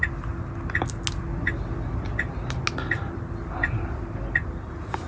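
Soft, even ticking, about one tick every 0.7 seconds, with a few sharper clicks, over a faint steady hum inside a Tesla's cabin while the car parks itself on Autopark.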